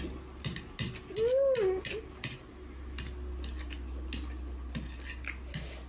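Noodle-eating sounds: chewing, lip smacks and slurps with many short sharp clicks, and a brief rising-and-falling hummed "mmm" from a voice about one and a half seconds in, over a steady low hum.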